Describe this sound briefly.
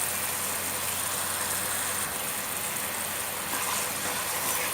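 Sugar and water boiling into syrup in a pot on a gas stove: a steady hiss and hum.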